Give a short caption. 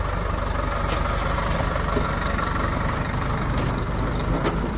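JCB 3DX backhoe loader's four-cylinder diesel engine running steadily as it drives.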